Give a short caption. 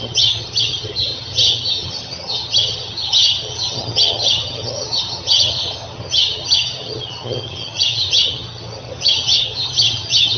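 Dawn chorus birdsong.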